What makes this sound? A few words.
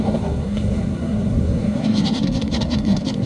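pen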